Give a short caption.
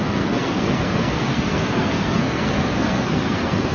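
Large post-typhoon surf breaking on the beach, a steady, unbroken wash of noise from the waves and whitewater.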